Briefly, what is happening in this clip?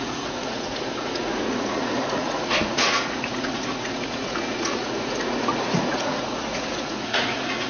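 Fish cakes frying in the hot oil of an automatic fish cake machine's fryer: a steady sizzle.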